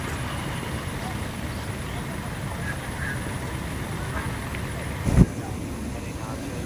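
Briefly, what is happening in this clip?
Outdoor ambience: faint, indistinct voices of people close by over a steady low rumble.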